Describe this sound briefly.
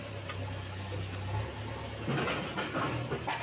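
Diesel engines of a JCB backhoe loader and a tractor running, the engine note shifting up and down as the loader works.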